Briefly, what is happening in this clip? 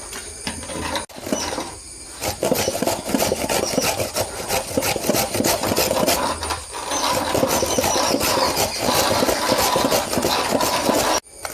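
Cardamom and sugar being ground by hand on a wooden board: a gritty scraping and crunching made of many short rubbing strokes.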